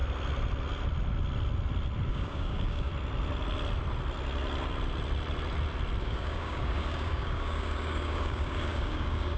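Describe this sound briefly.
International Harvester tractor's diesel engine running steadily under load while pulling a plough, a continuous deep drone with a thin, wavering high whine above it.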